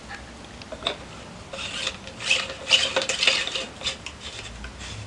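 Plastic trumpet stand being assembled by hand: a few small clicks, then rubbing and scraping about one and a half to three and a half seconds in as the plastic legs are worked into the sockets of the stand's cone.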